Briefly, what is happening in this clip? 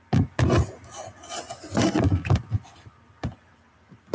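Handling noise from the recording device being moved.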